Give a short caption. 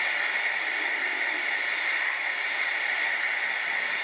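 Steady hiss of simulated steam from the onboard sound system of a Lionel Vision GS-series O gauge model steam locomotive standing at idle.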